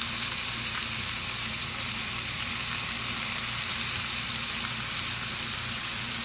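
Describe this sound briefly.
Sliced onions and green bell pepper strips sizzling steadily in a hot frying pan.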